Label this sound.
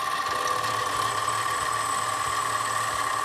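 metal lathe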